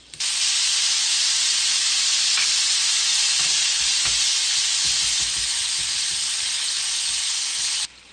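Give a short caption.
Food sizzling in a hot frying pan.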